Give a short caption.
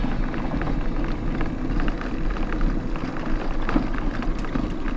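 Mobility scooter riding along a paved road: steady running and tyre rumble with irregular small rattles and knocks from the bumps.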